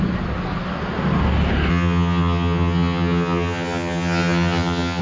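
Road traffic heard from a moving bicycle: motorcycles passing close by, swelling up and fading twice, once about one and a half seconds in and again near the end, over a steady low rumble.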